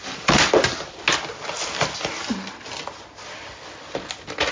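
A large diamond painting canvas and its protective release paper rustling and crackling as they are lifted, flipped over and laid down. The loudest rustle comes about half a second in, followed by scattered smaller ones and a few more near the end.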